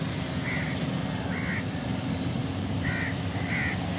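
A bird calling: four short calls in two pairs, about a second and a half apart, over a steady low rumble.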